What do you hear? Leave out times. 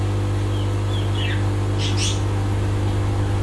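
A steady low electrical-sounding hum, with a few faint, brief high chirps and squeaks scattered over it.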